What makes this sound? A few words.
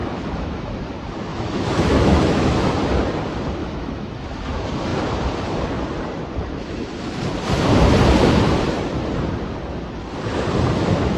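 sea waves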